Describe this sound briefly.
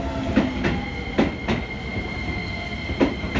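Stainless-steel commuter train running into a station platform. Its wheels click over the rail joints in an uneven run, under a whine that falls slowly in pitch.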